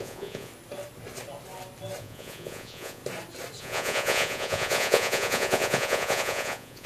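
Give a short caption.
Shaving brush working soap lather over the face and neck, bristles rubbing wetly against stubble.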